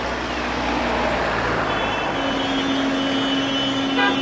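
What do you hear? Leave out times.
A motorcade of cars driving past one after another, engine and tyre noise rising and falling as each passes.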